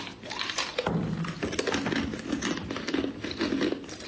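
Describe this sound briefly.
Hard clear ice cubes being bitten and chewed close to the microphone.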